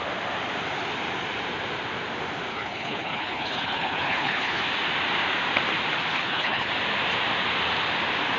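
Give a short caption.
A shallow rocky river running over rapids.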